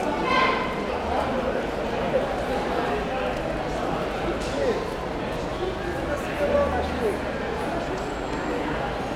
Madrid, Plaza Mayor - fighting couples
two couples arguing among another. they looked really furious, man nervously checking their cell phones while being bashed with purses by the women. unclear what was going on. seem each of them was in their own reality.